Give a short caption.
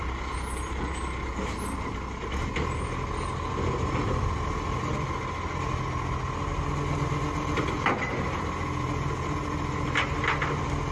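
Iveco side-loader garbage truck's diesel engine running at low speed as the truck manoeuvres.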